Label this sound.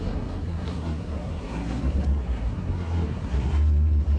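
wind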